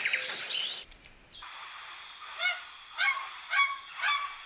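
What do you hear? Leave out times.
A string of animal calls.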